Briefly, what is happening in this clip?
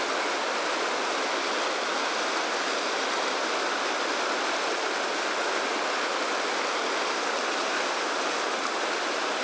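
Fast, rocky mountain river rushing over boulders through pocket water.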